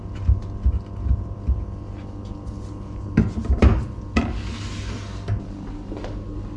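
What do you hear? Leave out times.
A chef's knife cutting through a rolled omelette and knocking on a wooden cutting board.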